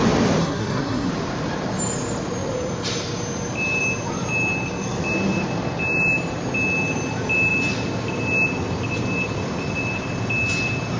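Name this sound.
fire engine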